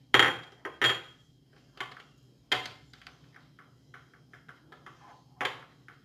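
Small plastic spoon clinking against ceramic bowls while adding ground oats, with a few sharp ringing clinks. Between them, light ticks and scraping as a thick oat-and-cucumber-juice paste is stirred in the bowl.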